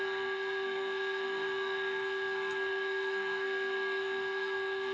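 Steady test tone from a signal generator's amplitude modulation, reproduced through a 1970s Roberts Rambler transistor radio's loudspeaker over a background of hiss while its 470 kHz IF stages are aligned for peak output. The tone holds one pitch at an even level throughout.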